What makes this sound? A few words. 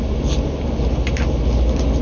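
bird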